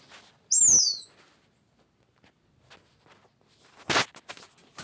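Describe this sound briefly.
African grey parrots.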